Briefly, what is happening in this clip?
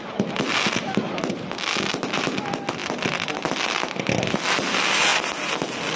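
Fireworks display.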